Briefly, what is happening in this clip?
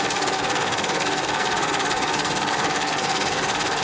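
Steady mechanical whirr with an even hiss and a constant whine, unchanging throughout.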